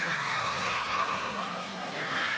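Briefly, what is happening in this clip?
Two Chevrolet Chevettes drifting, their engines revving hard while the tyres squeal continuously.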